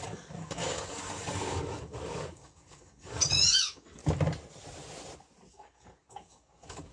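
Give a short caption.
Items being handled with a rustling sound.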